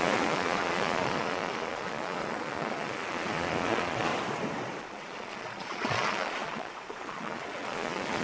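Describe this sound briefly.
Small ocean waves washing onto a sandy beach.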